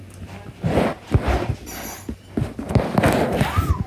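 Irregular rustling and soft knocks of movement and handling close to the microphone, with a brief wavering high-pitched tone near the end.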